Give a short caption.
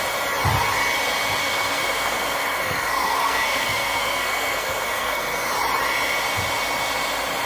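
Hair dryer running with its nozzle attachment off.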